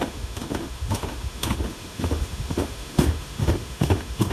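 Footsteps and the wheels of a pulled child's wagon knocking and clattering on the wooden planks of a boardwalk, in irregular knocks a few times a second.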